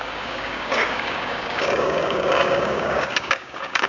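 Skateboard wheels rolling on asphalt, with a clack about a second in. A louder grind along a concrete curb follows for about a second and a half, and it ends in a few quick clacks.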